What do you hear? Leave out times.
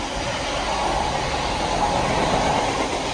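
Container wagons of a freight train running past at speed.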